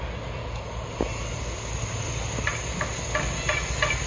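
Quick, even hammer taps on corrugated metal roof sheeting, about three a second, starting about two and a half seconds in, over a steady low background rumble.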